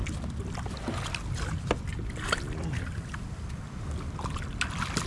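Low wind rumble on the microphone and water against a fishing kayak, with scattered light clicks and knocks while a fish is reeled in on a spinning rod. There is a brief falling tone near the middle.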